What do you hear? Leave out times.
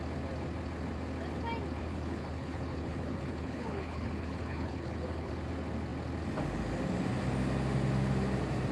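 Cummins ISC diesel engine of a 1999 NovaBus RTS transit bus heard from inside the cabin, running with a steady low drone.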